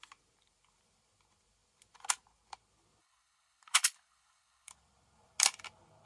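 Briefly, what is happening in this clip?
Sharp metallic clicks and clacks of an Umarex Legends S25 CO2 revolver being handled: the cylinder released and swung out, shells loaded from a speedloader, and the cylinder closed.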